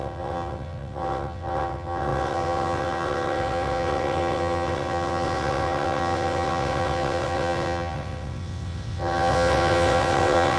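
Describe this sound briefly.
CSX freight diesel locomotive's air horn sounding a chord of several notes in a series of long blasts for the grade crossing, broken by short gaps, over the locomotive's steady low engine rumble as the train approaches and passes.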